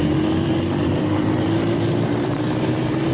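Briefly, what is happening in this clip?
Motorcycle engine running under the rider at road speed.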